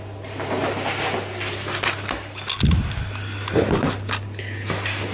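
Household handling noises: scattered clicks and knocks, with a low thump about two and a half seconds in and a quick cluster of knocks about a second later, over a steady low hum.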